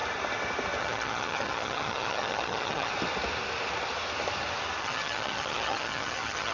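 HO-scale model train, a Katsumi Kintetsu Shimakaze, running past close by: a steady rolling hiss from its wheels and motor on the track, with many small clicks.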